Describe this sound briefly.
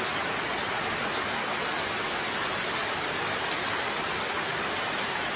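Heavy tropical rain falling steadily, a constant even hiss with no break.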